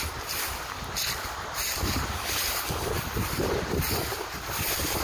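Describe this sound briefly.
Wind buffeting the phone's microphone in irregular gusts.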